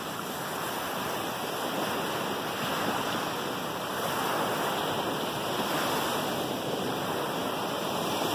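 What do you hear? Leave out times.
Ocean surf breaking and washing up a sandy beach.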